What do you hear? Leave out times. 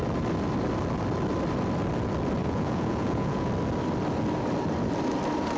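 Light aircraft engine running steadily in an open cockpit, its note easing slightly lower, with loud wind rush over the microphone.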